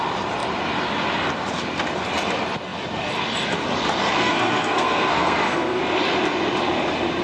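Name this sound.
aircraft engine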